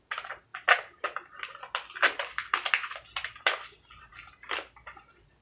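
A sheet of paper being crumpled by hand around a bobby pin: irregular crinkles and crackles, coming thick and fast at first and thinning out over the last couple of seconds.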